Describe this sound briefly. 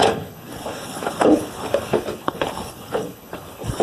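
Muffled rustling and handling noise from a phone that is covered, with a few sharp knocks and small scrapes.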